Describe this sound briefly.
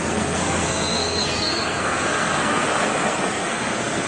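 Steady rushing outdoor noise of wind and water.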